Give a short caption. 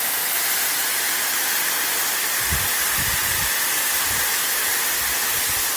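Waterfall.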